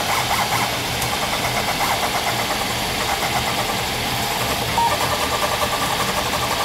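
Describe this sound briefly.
Stepper motors of a HyperCube CoreXY 3D printer running at high print speed.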